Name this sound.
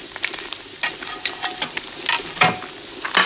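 frying pan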